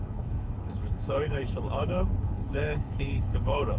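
Steady low rumble of a car heard from inside the cabin while driving, under a man's speech.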